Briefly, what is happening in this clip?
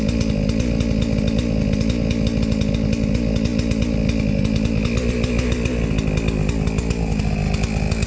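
Jonsered 670 two-stroke chainsaw running loud under load.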